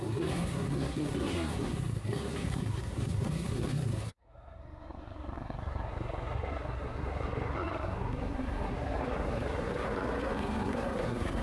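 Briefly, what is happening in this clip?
Dirt motorbike engine revving up and falling back over and over as it rides along.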